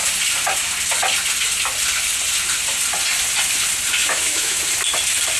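Sisig frying in a nonstick pan: a steady sizzle with irregular light scrapes and taps as a slotted spatula stirs and turns the meat.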